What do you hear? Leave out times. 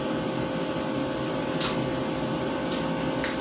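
A person eating roast chicken by hand: scattered, irregular mouth clicks and smacks from chewing.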